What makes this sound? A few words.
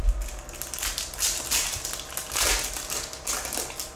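card pack wrapper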